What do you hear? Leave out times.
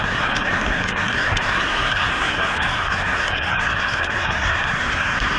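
Steady whirring hiss of a model train running along its track, heard close up from a camera riding on it, with occasional light clicks.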